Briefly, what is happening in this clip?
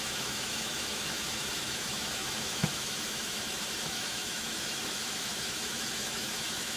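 Logan metal lathe running steadily at slow speed (47 RPM) while the tool takes a light, smooth profiling cut on the side of a gear held in a four-jaw chuck: an even mechanical hum and hiss from the machine's motor and gearing.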